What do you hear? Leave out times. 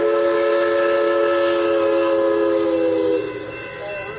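Steam locomotive whistle sounding several notes at once for a grade crossing.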